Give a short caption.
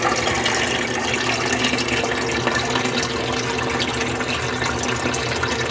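Water running and trickling steadily in a turtle aquarium, over a low steady hum, as from the tank's filter.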